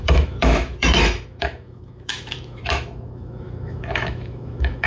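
A heavy cleaver-type kitchen knife knocking into and cracking the shell of a cooked lobster claw: a run of sharp knocks and cracks, loudest and closest together in the first second and a half, then a few sparser clicks of shell and knife being handled.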